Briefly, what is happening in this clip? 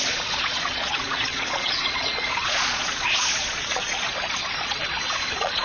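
Steady rushing outdoor ambience like running stream water, with a few brief high-pitched sounds over it.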